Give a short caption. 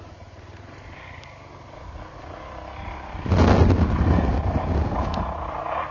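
Dirt bike engine running and revving in the distance.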